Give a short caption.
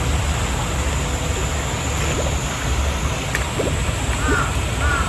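Steady rushing outdoor noise, heaviest at the low end.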